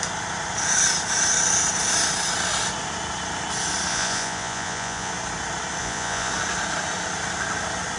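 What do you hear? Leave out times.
Electric wood-turning lathe running steadily.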